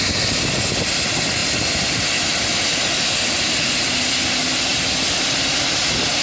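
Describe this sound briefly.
Eurocopter EC145 helicopter running on the ground with its main rotor turning: a loud, steady mix of turbine whine and rotor noise.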